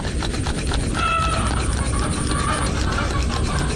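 Plastic clicking and short high squeaks as the orange PVC pipe of a homemade air gun is gripped and twisted in the hands: a quick run of clicks in the first second, then a few brief squeaks.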